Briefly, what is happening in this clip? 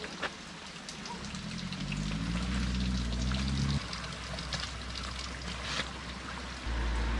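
Water pouring and trickling from the spout of a stone roadside spring fountain, with a bottle being filled under it. A low hum comes and goes underneath, with a few light clicks.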